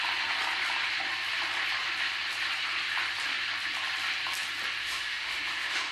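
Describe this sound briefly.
Steady sizzling hiss from a wok of oil heating over a lit gas stove burner.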